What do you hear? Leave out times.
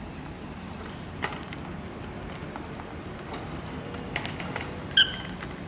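Peach-faced lovebirds in a wire cage: light scattered clicks and taps.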